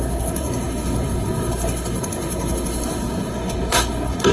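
Two sharp clicks about half a second apart near the end, the first the louder, from kitchen items being handled on the counter, over a steady low hum.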